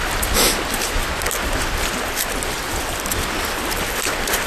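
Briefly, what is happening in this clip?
Steady outdoor hiss of wind and lake water, with a few short, faint clicks and rustles from cord being wound around a stick.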